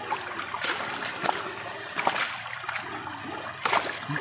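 Shallow river water sloshing and trickling around a gold pan as it is swirled and dipped to wash sand and gravel, with a few short, sharp splashes.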